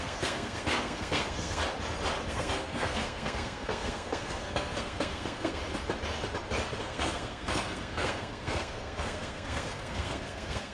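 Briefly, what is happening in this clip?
Freight train of covered hopper wagons rolling steadily past, wheels clattering rhythmically over the rail joints under a continuous rumble.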